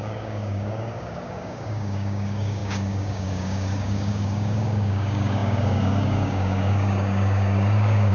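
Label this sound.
4x4 engine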